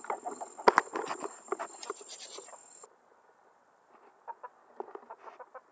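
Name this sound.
chicken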